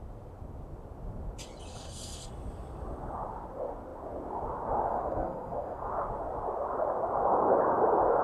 MSP Spotters Park - MSP 30L Operations from Spotters Park
Landings and takeoffs on Runway 30L at Minneapolis/St Paul International Airport recorded from the Spotters Park.
Recorded using Zoom H5
Hennepin County, Minnesota, United States, 16 February 2022, 15:15